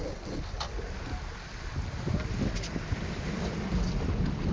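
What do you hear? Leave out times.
Wind buffeting the microphone over rushing water along the hull of a sailboat heeled and driving through waves, with scattered clicks and knocks from deck gear.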